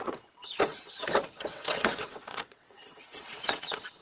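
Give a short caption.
Irregular clicks, knocks and clatter from an electric anchor winch housing and its studs being handled and seated against a fiberglass hatch panel during a dry fit.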